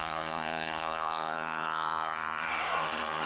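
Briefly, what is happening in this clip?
Kawasaki Ninja 250R's parallel-twin engine through a custom GP-style exhaust, passing by at speed.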